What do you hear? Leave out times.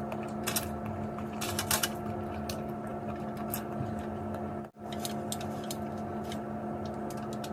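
Boiled crawfish shells cracked and peeled by hand, small irregular clicks and crackles over a faint steady hum.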